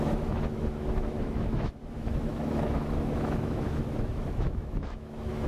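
Rescue helicopter hovering overhead: its rotor wash buffets the microphone with heavy wind noise over a steady engine and rotor drone that dips briefly twice.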